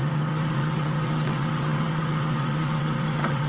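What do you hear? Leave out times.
Steady low mechanical hum with a few faint clicks as wire is twisted by hand.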